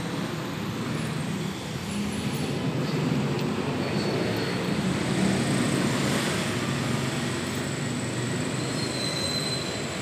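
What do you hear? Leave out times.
Steady street traffic with vehicle engines passing.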